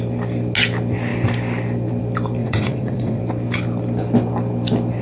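Close-up mouth sounds of a person chewing a mouthful of rice with cucumber in yogurt: scattered wet clicks and smacks, the sharpest about half a second in and just under two and a half seconds in.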